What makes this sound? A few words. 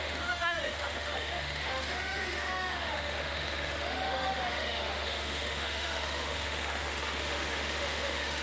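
tractor engine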